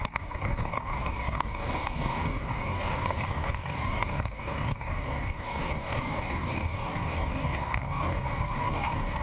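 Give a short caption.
Off-road vehicle's engine running steadily while it drives along a dirt trail, heard through a camera mounted on its hood.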